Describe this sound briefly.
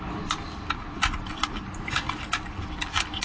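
Small precision screwdriver prying at the plastic housing of a eufyCam 3 security camera. It makes irregular, sharp plastic clicks and ticks as the front section is levered away from the back.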